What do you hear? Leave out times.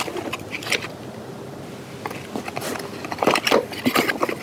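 Cardboard firecracker box being handled: put down, lifted, and its flap opened with scattered taps and rustles.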